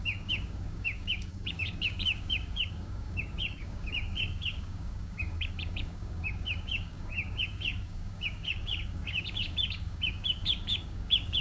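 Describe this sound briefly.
Ducklings peeping in runs of short, quick, rising chirps, over a low steady hum.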